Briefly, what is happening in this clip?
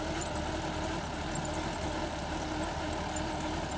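Sonalika 750 tractor's diesel engine running steadily at low throttle while pulling a pipeline-trenching machine through the soil, under little strain.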